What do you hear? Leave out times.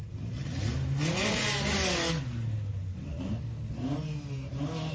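Nissan pickup truck engines idling and revving repeatedly while staging at a drag strip start line.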